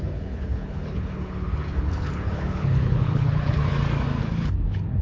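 A motor vehicle running, its sound swelling to a peak about three and a half seconds in. The higher hiss cuts off abruptly about a second later, leaving a low rumble.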